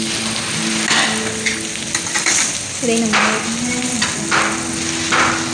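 Shrimp and meat sizzling on a hot grill pan over a portable gas stove, a steady frying hiss with scattered sharp pops and clicks, the loudest about a second in.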